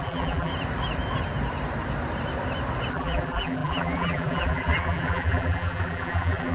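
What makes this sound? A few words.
birds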